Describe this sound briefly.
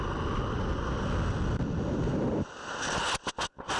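J485 high-power rocket motor firing at the launch rail: a loud rushing noise.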